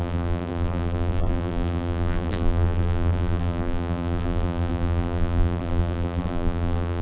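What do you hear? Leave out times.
Steady low hum and hiss of room noise.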